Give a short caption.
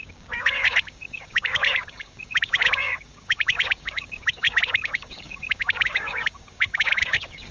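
Rain quail calling.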